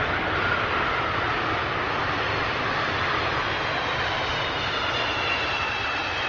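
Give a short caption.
The six D-18T turbofan engines of the Antonov An-225 Mriya running loudly on the runway as a steady rushing jet noise.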